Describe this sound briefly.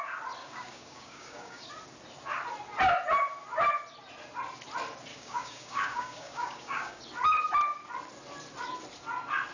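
Siberian husky puppies, about five weeks old, yipping and whimpering in many short, high squeaks throughout, with occasional knocks.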